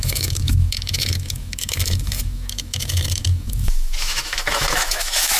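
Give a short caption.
Plastic snap clips of a Dell Latitude 3580 laptop's bottom cover clicking into place as the panel is pressed down along its edges: a long run of sharp clicks.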